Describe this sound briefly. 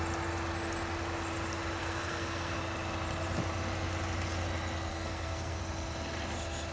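Battery-powered radio-controlled model boat's electric motor running with a steady whine over a low hum that fades away.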